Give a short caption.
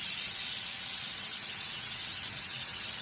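Steady hiss of air with a faint low hum beneath, heard inside a parked car's cabin.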